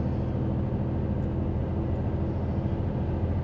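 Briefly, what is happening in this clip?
Diesel engine of a 40-tonne Mercedes-Benz articulated lorry pulling hard under full throttle, heard from inside the cab as a steady low drone with no change in pitch, along with road noise.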